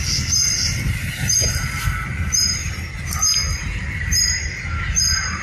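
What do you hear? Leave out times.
Forest ambience.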